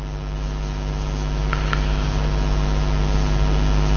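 A steady low electrical hum with many evenly spaced overtones, growing gradually louder. A couple of faint marker strokes on a whiteboard come about two seconds in.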